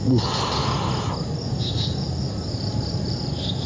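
Insects chirping in a steady, high, pulsing chorus. About a quarter second in there is a brief loud sound, followed by about a second of rustling as the fish is handled.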